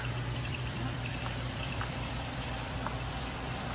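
Steady low hum of a warehouse store's background noise, with a few faint short high ticks scattered through it.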